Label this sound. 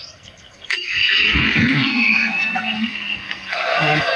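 water outflow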